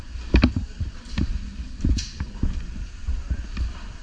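Footsteps and kit movement of a player moving quickly across hard floors: irregular low thumps a few times a second. A single sharp crack comes near the end.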